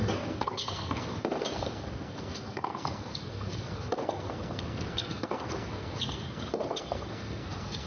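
Tennis rally on a hard court: racket strikes on the ball and its bounces, a sharp pop about once a second, over a steady low background hum.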